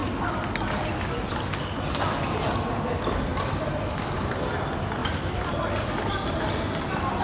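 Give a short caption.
Table tennis rally: the ball clicking off the rackets and bouncing on the table in quick, repeated strokes, with voices murmuring in the background.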